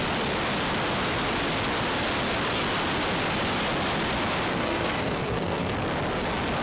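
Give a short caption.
Steady, even rushing noise of airflow and propwash buffeting the microphone of a camcorder carried aloft by an RC aircraft in flight, with no distinct motor tone standing out.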